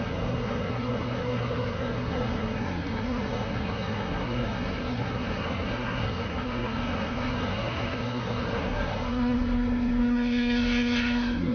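Skid steer engine running steadily with a strong whine. About nine seconds in it gets a little louder and higher, and two short bursts of hiss follow near the end.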